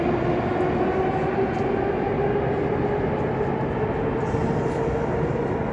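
Metro train accelerating away from the platform. Its traction motors whine in two tones that climb slowly and steadily in pitch over a constant rumble of running gear.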